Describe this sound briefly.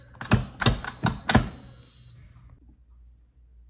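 Kitchen clatter of utensils and cookware being handled: light knocks and clicks.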